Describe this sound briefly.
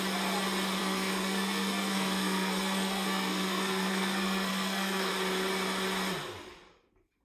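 A Cooks countertop blender running steadily at full speed, blending a thick punch mixture.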